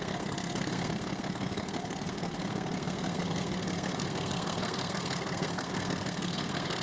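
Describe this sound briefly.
KTMB YDM4 diesel-electric locomotive's six-cylinder ALCO 251 engine running loud and steady with a fast firing beat, heard close from the locomotive, working hard enough to throw thick black exhaust smoke.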